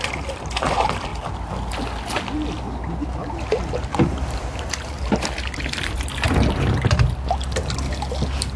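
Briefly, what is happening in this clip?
Water splashing and dripping as a hooked crucian carp is brought in and landed, with many small clicks and knocks of tackle handling.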